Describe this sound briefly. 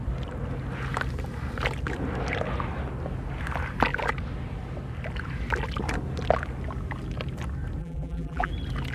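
Hands sloshing and splashing in a basin of water while crumbling and dipping soaked chunks of sand-cement, with irregular sharp splashes and drips as wet crumbs fall back in.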